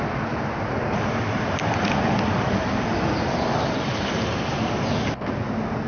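Helicopter passing nearby, a steady low rotor and engine sound.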